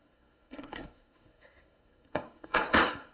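Plastic parts of a Philips Avance juicer being handled. There is a soft knock about half a second in, then sharper knocks and a louder clatter near the end as the feeder tube is lifted and set on the juicer body.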